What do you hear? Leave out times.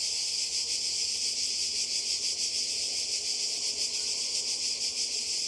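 A chorus of cicadas shrilling: a dense, steady, high-pitched buzz that carries on without a break.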